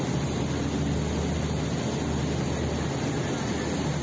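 RoRo ferry's two diesel engines running steadily under way, a constant low drone mixed with the rush of the churning wake along the hull.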